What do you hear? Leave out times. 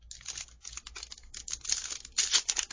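Foil wrapper of a Donruss Optic basketball card pack crinkling and tearing as it is opened by hand.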